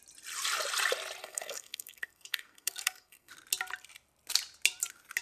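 Melted butter pouring from a bowl into a stainless steel stand-mixer bowl, splashing for about a second and a half. It is followed by a run of sharp taps with a short metallic ring as eggs are cracked against the steel bowl.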